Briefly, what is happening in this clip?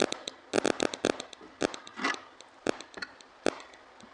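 Fingers gathering and mixing rice and dal on a steel plate, clicking and scraping against the metal in a loose run of sharp ticks.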